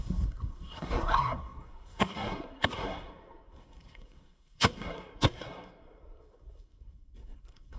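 Shotguns fired at a flushing covey of Mearns quail: four shots in two quick pairs, each shot with a fading echo, and the second pair comes about two seconds after the first. Just before the first shot comes a short cry that rises and falls.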